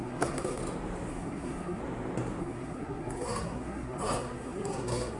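Large fabric shears snipping through two layers of cloth, the dress fabric and its lining, in a string of short crisp cuts: one about half a second in, then several in quick succession from about three seconds on.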